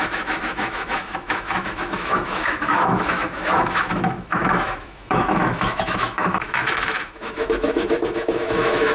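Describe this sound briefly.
A toothbrush scrubbing the round metal parts of an old electric cooker, the bristles rasping in stretches of quick strokes with short pauses. There are a few sharp knocks as the metal parts are handled in a plastic tray.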